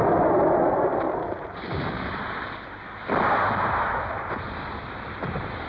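Battle-scene artillery and tank cannon fire: one heavy blast at the start and another about three seconds in, each fading away over about two seconds.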